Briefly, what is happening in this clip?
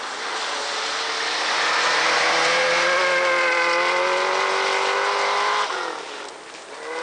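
Rally car engine running hard at high revs.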